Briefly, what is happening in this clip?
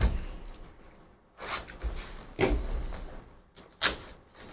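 Plastic shrink wrap being torn and crinkled off a cardboard trading-card hobby box in irregular rips and rustles.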